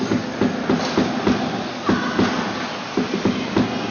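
Footsteps thumping on a hollow wooden platform: a rapid, uneven run of dull knocks, about four or five a second.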